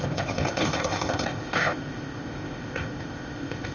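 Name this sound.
whisk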